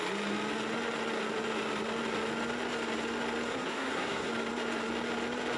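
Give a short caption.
Electric Melitta burr coffee grinder grinding a hopper of coffee beans.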